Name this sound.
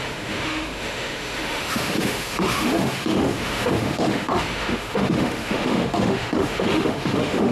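stirring spoon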